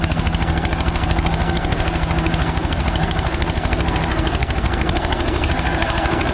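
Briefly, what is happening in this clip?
Eicher 241 tractor's single-cylinder air-cooled diesel engine running steadily under load while pulling a tine cultivator through soil, with a rapid, even exhaust beat.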